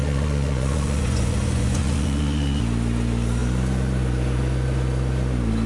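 McLaren P1's twin-turbo V8 idling steadily; its note shifts slightly about three and a half seconds in and again about five and a half seconds in.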